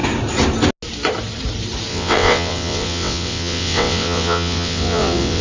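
Chicken pieces and potato chunks sizzling in a frying pan over a gas flame, starting after a brief gap about half a second in. A wooden spoon knocks against the pan several times as they are stirred, loudest about two seconds in.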